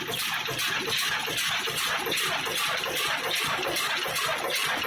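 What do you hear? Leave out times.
Old 22 HP 'black' diesel engine running steadily while it drives a flour mill by a flat belt.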